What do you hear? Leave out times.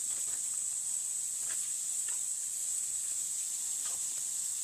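Water jetting from a garden hose spray nozzle: a loud, steady hiss, with scattered faint ticks.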